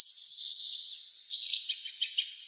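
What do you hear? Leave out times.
Small songbirds calling: short high chirps and twittering trills in bouts with pauses between.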